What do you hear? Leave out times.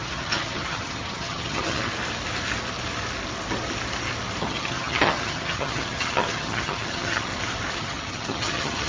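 Pasta, sausage and gravy sizzling steadily in a stainless steel skillet as the gravy cooks down, stirred with a wooden spatula, with a few sharp knocks of the spatula against the pan.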